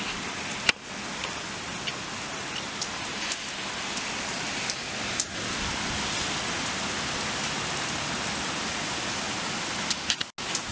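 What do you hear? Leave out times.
Heavy rain pouring down steadily onto roofs and pavement.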